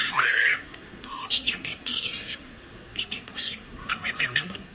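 Pet budgerigar chattering in about five short bursts of warbles and squawks, the loudest in the first second with a quick rising glide.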